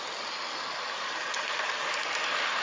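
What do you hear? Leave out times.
G-scale model train running on outdoor garden track.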